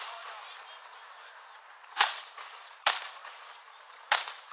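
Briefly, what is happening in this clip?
Aerial fireworks shells bursting overhead: about ten sharp bangs at uneven intervals, some in quick pairs, each trailing off in a short echo.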